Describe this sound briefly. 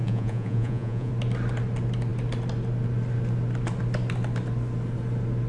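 Typing on a computer keyboard.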